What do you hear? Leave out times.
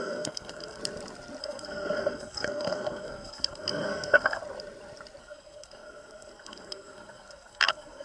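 Loud breathing through a snorkel tube, picked up by a camera held underwater.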